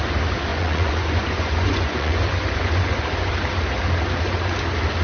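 Waterfall rushing close by: a steady, even rush of water with a deep rumble underneath.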